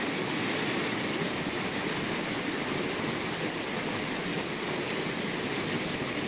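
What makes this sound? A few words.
flowing water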